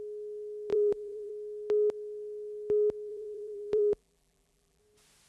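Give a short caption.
Videotape countdown leader.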